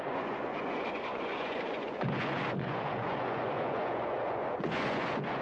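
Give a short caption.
Artillery barrage: shells exploding one after another over a continuous heavy rumble.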